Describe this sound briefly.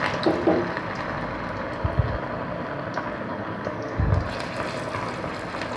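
Hot oil in a kadai sizzling and crackling steadily as mutton keema vadas deep-fry.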